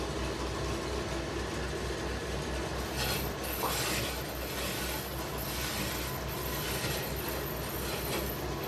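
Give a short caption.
Wood lathe spinning a lacquered wooden cot leg, a steady low motor hum underneath. A hand-held stick of coloured lac pressed against the turning wood rubs against it in irregular scratchy bursts.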